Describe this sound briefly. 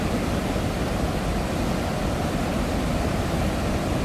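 Floodwater roaring out through the open spillway gates of Paldang Dam and churning in the river below. It is a steady, deep, unbroken rush, released to lower the reservoir after heavy rain.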